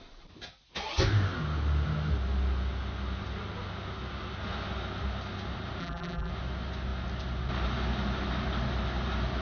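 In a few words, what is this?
car engine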